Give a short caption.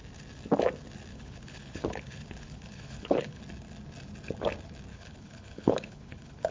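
Soda poured from a can into a glass of strawberries, splashing and fizzing with a crackly hiss that keeps going after the pour stops.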